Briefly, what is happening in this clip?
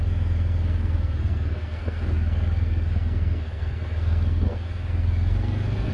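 Off-road quad (ATV) engine running steadily as it rides a dirt road.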